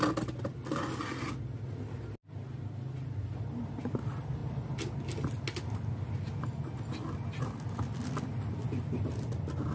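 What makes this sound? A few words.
pen scraping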